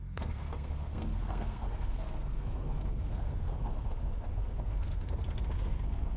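Honda Odyssey RB1 minivan rolling slowly along a gravel lane, heard from inside the cabin: a steady low rumble with the crackle of tyres over loose stones.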